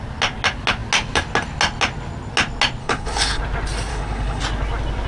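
A bricklayer's trowel tapping on brick and mortar: a quick series of sharp taps, about four or five a second, that stop about three seconds in, after which only a low rumble is left.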